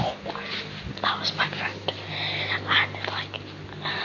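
A person whispering in short breathy strokes, over a steady low hum that starts just after the beginning and stops near the end.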